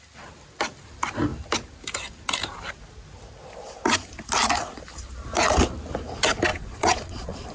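Metal spoon mashing and stirring chopped feijoa in an enamel bowl: irregular clinks and scrapes of the spoon against the bowl, roughly two or three strokes a second.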